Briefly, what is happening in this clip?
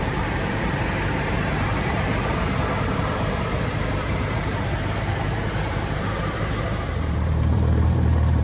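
Cockpit noise of a Cessna 172P: its four-cylinder Lycoming engine and propeller running steadily, heard inside the cabin.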